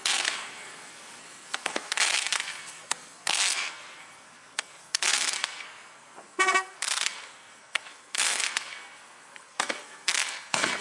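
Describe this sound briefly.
Fireworks display.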